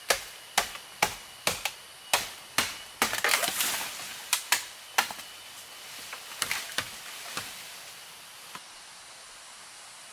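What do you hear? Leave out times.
Machete chopping at bamboo culms.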